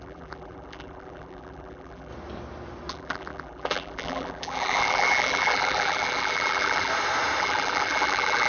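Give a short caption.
A few light clicks.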